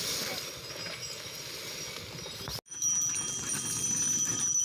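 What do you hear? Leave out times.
Loaded sugarcane bullock cart rolling close past, its wheels rattling and rumbling on the road under a steady high-pitched ringing tone.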